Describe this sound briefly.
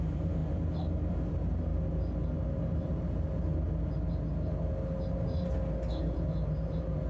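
Freight train running at steady speed, heard from inside the locomotive cab.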